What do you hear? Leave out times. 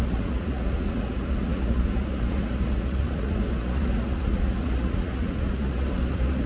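Steady low rumble of a moving passenger train, heard from inside the carriage.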